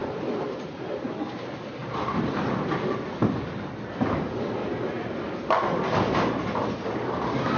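Bowling ball released onto the lane about three seconds in, rolling, then crashing into the pins a little over five seconds in for a strike, with the pins clattering after the hit. Under it the steady rumble and clatter of the alley's other lanes and pinsetters.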